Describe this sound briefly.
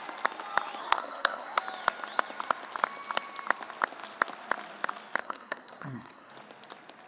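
Large crowd applauding: dense, sharp hand claps over a steady din.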